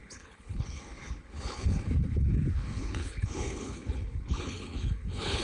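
Wind buffeting the microphone in uneven gusts, with a few louder breathy puffs near the end.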